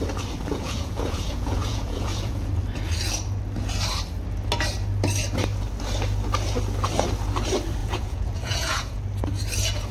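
Metal ladle (kadchhi) scraping and knocking against a kadhai as roasting dal flour and besan in ghee are stirred, in irregular repeated strokes with a little sizzling. The mixture has roasted loose and fluffy, so the ladle sounds out freely.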